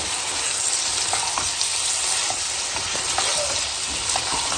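A spatula stirring a thick spiny gourd (kankada) curry in a non-stick pan, the gravy sizzling steadily, with a few light clicks of the spatula against the pan.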